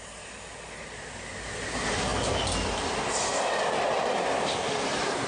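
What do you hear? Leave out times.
A Class 67 diesel-hauled passenger train approaches and passes close by at speed.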